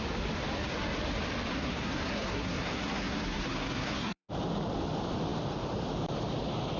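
Small waterfall pouring into a rocky pool: a loud, steady rush of falling and churning water. It drops out for a split second about four and a half seconds in, and comes back duller, with less hiss.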